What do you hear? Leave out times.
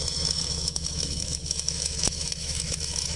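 Stick (SMAW) welding arc burning steadily as the electrode is run along the pipe joint: an even, fine crackle over a steady low hum.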